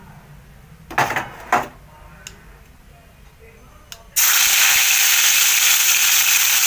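Two sharp knocks about a second in, then, about four seconds in, a sudden loud sizzle as a piece of fish goes into hot oil in a kadai, hissing steadily as it starts to fry.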